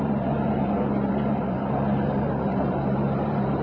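Boat motor running with a steady, even hum while the boat moves under way.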